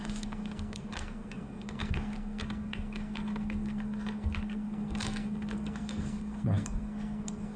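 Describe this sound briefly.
Computer keyboard keys and mouse buttons being pressed, scattered single clicks and taps with uneven gaps, over a steady low hum.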